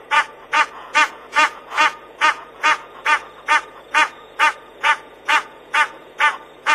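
A bird calling over and over in a steady series of short, pitched calls, about two a second. The calls stop about a second before the end.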